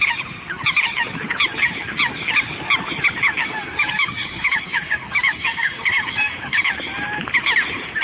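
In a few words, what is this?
coot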